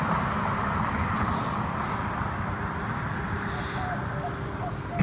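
A small dog barks once, short and loud, about four and a half seconds in, over steady outdoor noise and light wind on the microphone.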